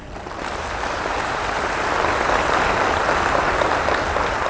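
Large audience applauding, the clapping starting about half a second in, building to a peak, then easing slightly near the end.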